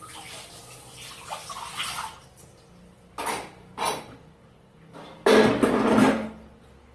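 Hand-washing dishes at a sink. Water runs from the tap for the first two seconds or so, then come two short knocks of dishes. About five and a half seconds in there is a louder burst of about a second, water and clatter as the plastic washing-up basin is lifted and moved.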